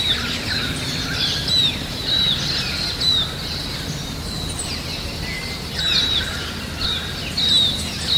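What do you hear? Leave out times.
Small birds chirping: many short, high chirps repeated over and over, over a steady low background noise.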